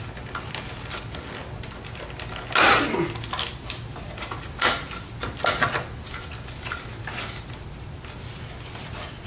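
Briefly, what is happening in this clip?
Scattered clicks, knocks and rattles of hand work on a motorcycle: a T40 Torx T-handle driver turning fasteners and the ECU being worked loose under a Harley-Davidson Road Glide's seat.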